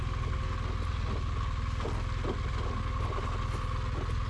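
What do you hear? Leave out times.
Motorcycle engine running as the bike rides down a steep, rough dirt track, with a heavy low rumble and irregular knocks and clatters.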